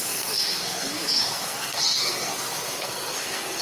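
Outdoor woodland ambience: a steady high hiss with four short, high chirps spaced about a second apart.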